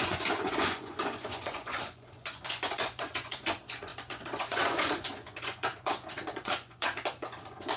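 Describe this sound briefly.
Action-figure packaging being opened by hand: a clear plastic bag crinkling, cardboard rustling, and many sharp clicks and taps of plastic.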